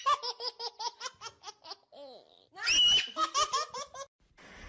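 A person's high-pitched laughter in two bouts. Each opens with a squeal and breaks into a quick run of short ha-ha-ha pulses. Near the end it gives way to a faint steady hiss.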